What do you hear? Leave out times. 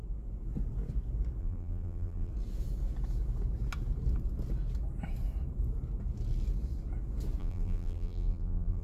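Steady low road-and-engine rumble of a car driving, heard from inside the cabin.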